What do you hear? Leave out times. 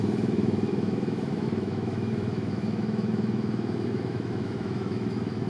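A motor vehicle engine running steadily as a low hum, slowly fading away.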